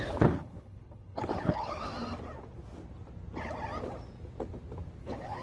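Battery-powered ride-on toy car's electric drive motors whining as it rolls across the grass, with a couple of sharp knocks from the toy, about half a second in and again near the two-second mark.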